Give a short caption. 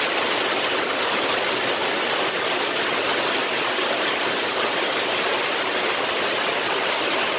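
Heavy rain pouring down in a steady, dense hiss, with no let-up.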